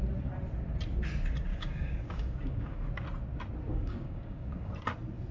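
Irregular small clicks and taps, about ten of them, the sharpest about five seconds in, over a low steady hum.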